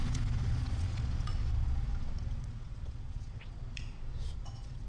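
Metal spoon clinking and scraping against a stainless steel bowl as food is scooped out: a few light clicks, the sharpest about four seconds in, over a steady low hum.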